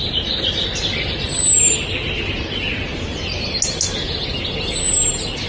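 Birds chirping and twittering, with a high, thin, falling whistled call twice, each about half a second long and the loudest sounds, and two sharp ticks close together about four seconds in.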